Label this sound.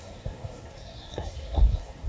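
rushing noise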